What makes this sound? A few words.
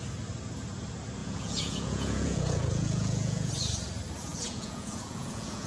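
monkey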